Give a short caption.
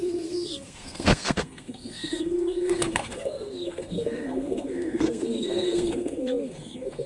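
A flock of domestic pigeons cooing together, many low warbling coos overlapping without a break, with a few sharp knocks or clatters now and then.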